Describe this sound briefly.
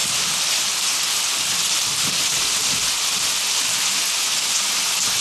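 Steady hiss of rain.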